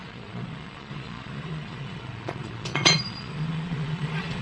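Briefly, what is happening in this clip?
Metal parts of a car power window regulator clinking as they are handled and set down on a concrete floor.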